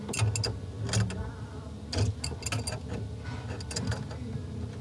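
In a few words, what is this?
wrench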